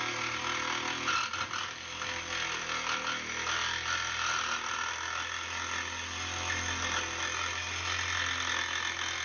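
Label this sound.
jigsaw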